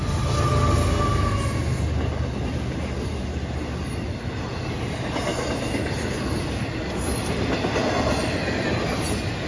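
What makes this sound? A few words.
freight train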